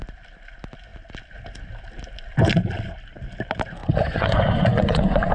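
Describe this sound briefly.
Underwater sound on a camera carried by a freediver: muffled water noise with scattered clicks and crackles.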